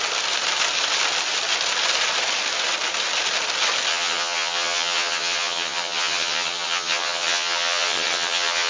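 Heavy rain on the windshield and roof of a moving car, heard from inside the cabin as a steady hiss with scattered drop ticks, mixed with tyres on the wet road.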